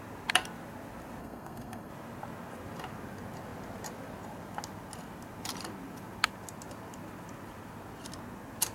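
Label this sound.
clicks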